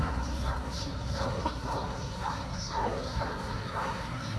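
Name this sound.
dog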